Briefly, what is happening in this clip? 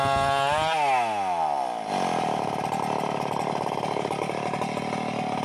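Stihl two-stroke chainsaw revving up and down between idle and full throttle while cutting through teak branches.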